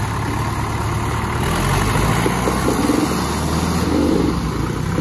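Diesel tractor engine running loud and steady, growing a little louder about two seconds in.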